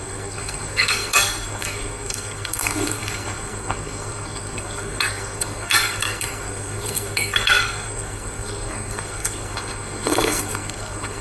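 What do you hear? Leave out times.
Metal spoon and fork clinking and scraping on a plate in scattered sharp clicks.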